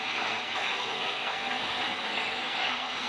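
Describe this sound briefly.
Sawmill band saw running and ripping lengthwise through a large log, a steady loud hissing noise.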